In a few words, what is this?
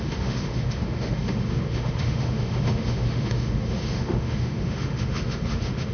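sandpaper rubbing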